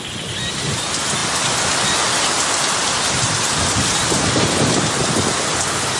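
Heavy rain pouring down in a thunderstorm, its hiss swelling over the first second and then holding steady. A low rumble of thunder runs underneath, strongest in the middle.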